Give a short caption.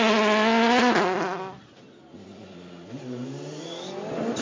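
Volkswagen Polo R WRC rally car's turbocharged four-cylinder engine at full throttle on gravel, revving up and dipping through gear changes.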